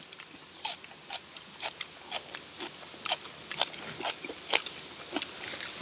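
People eating curry rice and green onion kimchi, chewing and smacking: a string of short, irregular mouth clicks, about two a second.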